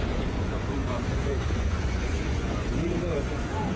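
City street ambience: a steady rumble of road traffic with faint, indistinct voices of passers-by.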